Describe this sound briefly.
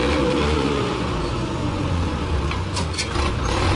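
ACE tractor's diesel engine running hard under heavy load as it tries to drag a heavily loaded trolley stuck in mud.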